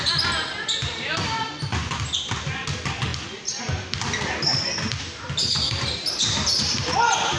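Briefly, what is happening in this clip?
Basketball bouncing on a hard gym court amid the chatter and shouts of players and spectators, in a large hall.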